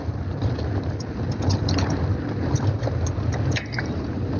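Mountain bike tandem rolling down a rocky dirt singletrack: a steady low rumble of wind and tyres on the trail, with scattered clicks and rattles of gravel and the bike.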